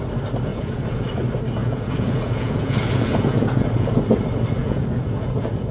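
Tram running on rails, old recording: a steady low hum and rumble with a few faint clicks.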